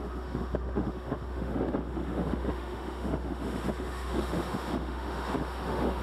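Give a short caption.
Dark ambient noise soundscape: a constant low drone under dense crackling noise and a couple of steady hums.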